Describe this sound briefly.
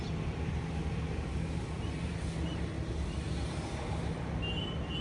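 Steady low engine hum.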